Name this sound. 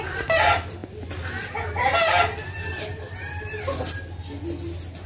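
chicken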